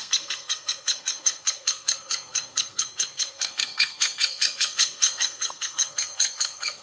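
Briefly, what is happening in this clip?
Great spotted woodpecker nestlings giving their begging calls from inside the nest hole.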